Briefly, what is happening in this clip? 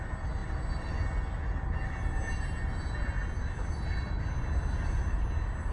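General Electric AC4400CW-type diesel locomotives passing under power with a heavy, steady rumble. Several thin, high-pitched whines run over the rumble throughout.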